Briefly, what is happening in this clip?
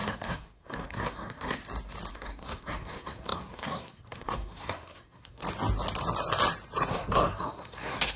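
Bread knife sawing back and forth through a crisp-crusted loaf of homemade no-knead white bread, the crust crunching and the blade scraping with each uneven stroke.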